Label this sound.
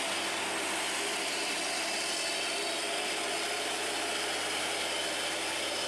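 truck engine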